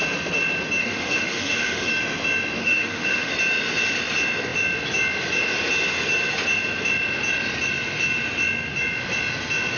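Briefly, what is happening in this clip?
Intermodal freight train rolling past, a continuous rumble of cars and wheels on the rail, with a steady high-pitched ringing throughout.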